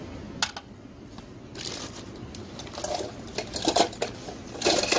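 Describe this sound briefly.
Loose metal hand tools clinking and rattling as a hand rummages through them on a workbench.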